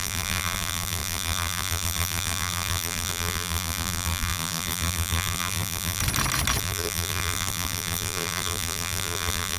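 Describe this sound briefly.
Wilesco model steam traction engine running under live steam, giving a rapid, even mechanical clatter of quick chuffs that holds steady throughout.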